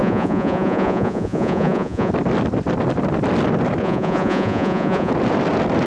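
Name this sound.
motorboat engine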